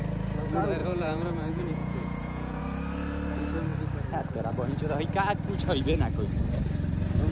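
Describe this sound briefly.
Small commuter motorcycle engine running steadily while being ridden.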